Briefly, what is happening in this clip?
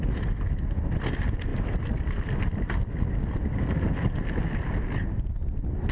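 Downhill mountain bike descending fast on a dirt trail: steady wind rush on the camera microphone and tyre rumble, with frequent knocks and rattles from the bike over bumps.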